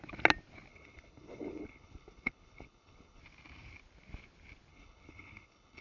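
Fly line being drawn in by hand through the rod rings: soft, repeated short swishes. There is a sharp knock about half a second in and a lighter click about two and a half seconds in.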